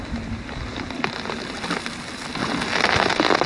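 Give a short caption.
Thin new lake ice crackling and snapping: scattered single sharp cracks.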